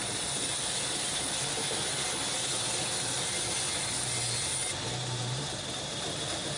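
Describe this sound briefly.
Sawmill band saw ripping a crooked mango log lengthwise: a steady machine noise with a strong high hiss from the blade in the wood, the hiss dropping back and returning a few times.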